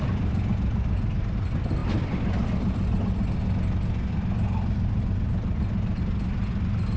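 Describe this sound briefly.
A boat's engine running steadily at an even, unchanging speed, a constant low hum.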